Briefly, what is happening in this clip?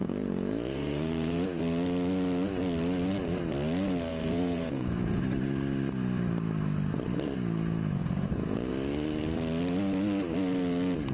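Honda CRF250R dirt bike's single-cylinder four-stroke engine under way, loud, its pitch rising and falling again and again as the rider works the throttle and gears.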